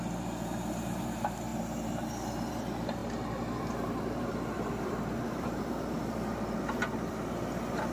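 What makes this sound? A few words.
backhoe loader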